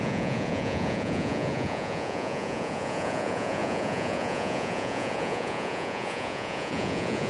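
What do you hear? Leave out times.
Ocean surf washing on a sandy beach.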